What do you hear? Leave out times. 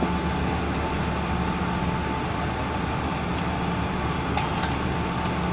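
Cabin noise of a Boeing 777-300 airliner taxiing with its engines running: a steady rumble and hiss with a constant high whine and a low hum.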